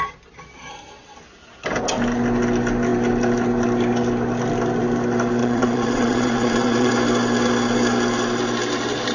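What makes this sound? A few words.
drill press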